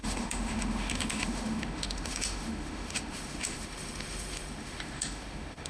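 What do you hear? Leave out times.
Nitrile-gloved fingers gripping the steel case of a 1940s Rolex Air-King 4499 and unscrewing its caseback: a close rustle of glove on metal, with five or so sharp clicks.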